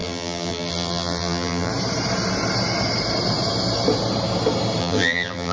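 Steady hissing rush of air from the blower of a playground ball-cannon tower, growing a little louder. A few faint knocks come in the second half, and a child's high squeals start near the end.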